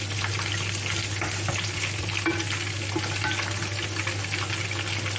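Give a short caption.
Sliced onions sizzling in a terracotta tajine as they soften, stirred with a wooden spoon that taps lightly against the clay a few times. A steady low hum runs underneath.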